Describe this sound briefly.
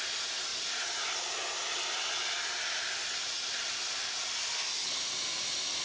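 Sandblaster blasting rust off the truck's sheet metal: a steady hiss of compressed air and abrasive.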